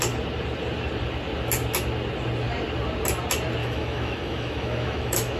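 A FASCO Parlourfan ceiling fan's motor hums steadily with a slow pulse. Over the top, a pull-chain switch clicks four times, each time as a quick double click while the chain is pulled and let go.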